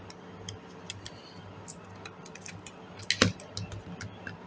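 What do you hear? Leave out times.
Handling noise from a clear plastic spool of monofilament shock-leader line.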